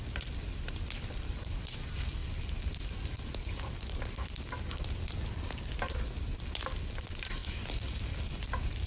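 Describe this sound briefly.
Wooden spoon stirring and scraping a thick eggplant-and-kashk mixture in a cast-iron skillet, the food sizzling in the hot oil, with many sharp crackles and a steady low rumble underneath.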